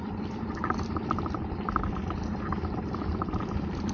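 Small boat's outboard motor idling steadily while the boat drifts, with light splashing and lapping of water around the hull.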